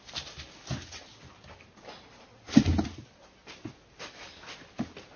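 Kittens scrambling and batting in dry straw on cardboard boxes: scattered rustles and scratches, with one louder thump a little past two and a half seconds in.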